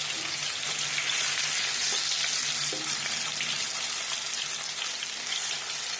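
Masala-coated chicken pieces deep-frying in hot vegetable oil, a steady sizzle with small spattering crackles. A wooden spatula scrapes and nudges the pieces as they are turned in the pan.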